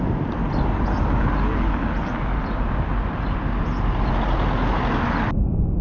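Steady vehicle noise with a strong low rumble. About five seconds in it abruptly turns duller, as the high end drops away.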